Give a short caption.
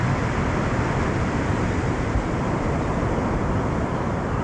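Steady wash of surf breaking on the beach, mixed with wind.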